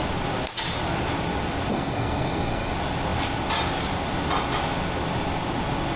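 Cling film crinkling now and then as a ball of fresh pasta dough wrapped in it is handled, over the steady rumble of a commercial kitchen's ventilation. A single sharp click sounds about half a second in.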